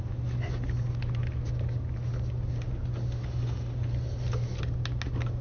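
Scattered light metallic clicks and taps of a wrench working the nut off a diesel lift pump's mounting stud, over a steady low hum.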